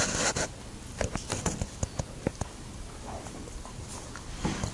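Dry-erase marker writing on a whiteboard: a short scratchy stroke, then a scattered run of light taps and clicks from about one to two and a half seconds in, and another brief scratch near the end.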